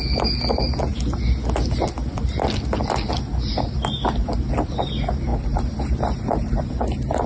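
Angora rabbit chewing a crunchy treat: faint, irregular crunching clicks, a few each second.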